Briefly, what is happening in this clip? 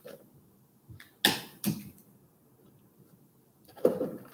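Aluminium foil crinkling and adhesive tape being pressed onto it: a handful of short, quiet crinkles and taps with gaps between them.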